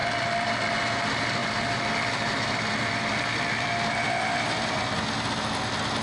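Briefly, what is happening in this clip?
CNC milling machine running with an end mill cutting a pocket in a metal plate: a steady whine over the machine's hum.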